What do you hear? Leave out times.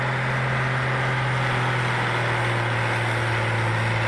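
Farm tractor's diesel engine running hard under heavy load as it pulls a weight-transfer sled.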